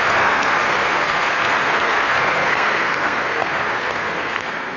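Large audience applauding in a big hall, the clapping dying away over the last couple of seconds.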